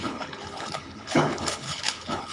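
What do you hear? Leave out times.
Clear plastic bag crinkling and rustling as it is handled and opened.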